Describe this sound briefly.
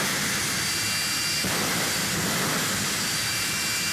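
Jet dragster's jet engine running steadily and loudly, with a high whine that drifts slightly in pitch over the rushing exhaust noise.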